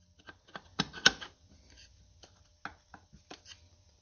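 A new metal clutch slave cylinder being pushed onto the transmission input shaft and seated in the bellhousing: two sharp metal clicks about a second in, then a few lighter taps of hand and part.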